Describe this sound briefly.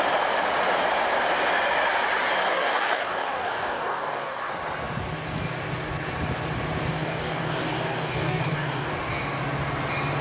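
Diesel-hauled bilevel commuter trains passing on a busy main line. First comes the rumble and wheel clatter of one train's cars going by.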